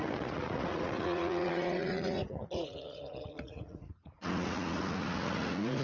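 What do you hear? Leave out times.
Volkswagen Golf GTI's turbocharged four-cylinder engine and exhaust under acceleration.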